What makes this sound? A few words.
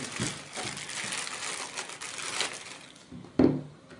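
plastic bag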